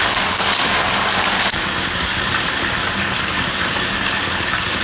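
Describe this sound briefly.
Sauce sizzling in a hot pan of fried shrimp and vegetables.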